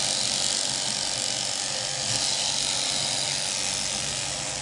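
Electric sheep-shearing handpiece running steadily as it cuts through a Shetland sheep's fleece.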